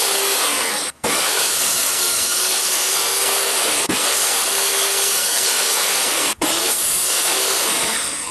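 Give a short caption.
Table saw running and cutting wooden boards: a steady motor hum under loud blade-cutting noise. It drops out abruptly several times and comes back.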